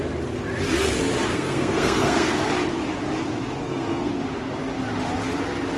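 A pack of dirt-track super late model race cars running their V8 engines hard around the oval. The engines swell loudest from about one to two and a half seconds in as cars pass close, then settle into a steadier drone.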